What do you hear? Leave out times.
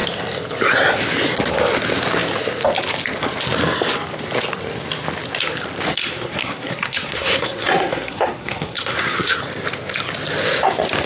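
Close-miked eating by several people: chewing and lip-smacking on biryani rice and fried whole chicken chargha, with many short wet clicks and the odd crunchy bite.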